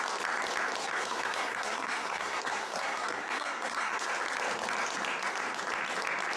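A small audience applauding, many hands clapping steadily and continuously.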